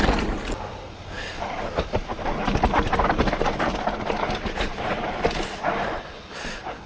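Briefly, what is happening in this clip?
Scott Ransom full-suspension mountain bike riding down rocky dirt singletrack: tyres crunching over dirt and rock, with frequent rattles and knocks from the bike, loudness swelling and easing as the terrain changes.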